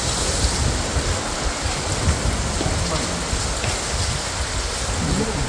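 Wind rumbling on the microphone with an even outdoor hiss, and a short burst of voice near the end.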